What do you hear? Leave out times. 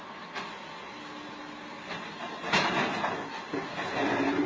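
Hydraulic excavator's engine and hydraulics running steadily, with a whining tone that comes and goes as the arm swings a heavy boulder.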